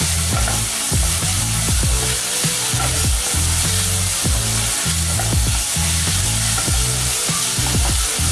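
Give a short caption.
Chopped onion, carrot, capsicum and tomato sizzling in ghee in a non-stick kadhai, stirred steadily with a spatula that scrapes and taps against the pan, frying until the tomato skins soften.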